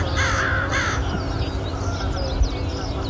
Soundscapes > Nature
Sunday spring morning 03/06/2022
Sunday morning ambience on farm